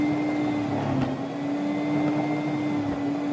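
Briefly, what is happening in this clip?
Walita food processor's electric motor running with its grating disc, shredding potato chunks pressed down the feed chute.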